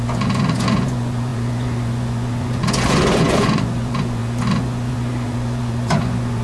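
A budgerigar moving about on its wooden perch in a wire cage, making soft rustles and a few light clicks; the loudest rustle comes about two and a half seconds in. A steady low electrical hum runs underneath.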